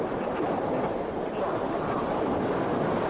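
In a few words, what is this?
sea waves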